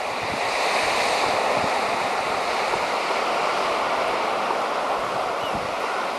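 Sea surf washing onto the shore, a steady rushing noise that swells about a second in, with light wind buffeting on the microphone.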